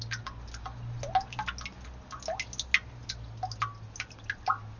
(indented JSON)
{
  "title": "near Gic, maribor - rainy summer, drops",
  "date": "2014-07-26 23:27:00",
  "latitude": "46.56",
  "longitude": "15.65",
  "altitude": "281",
  "timezone": "Europe/Ljubljana"
}